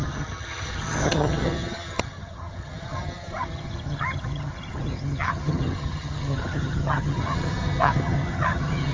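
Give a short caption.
Motor and propeller of a radio-controlled powered paraglider whining in flight, the pitch gliding up and down with the throttle in short blips. A low rumble of wind on the microphone runs under it.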